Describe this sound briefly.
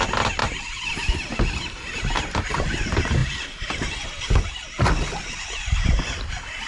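Handling noise of a fish being reeled in on a spinning rod and reel: irregular clicks and knocks over an uneven low rumble.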